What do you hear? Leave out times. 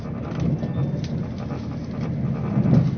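Passenger train running.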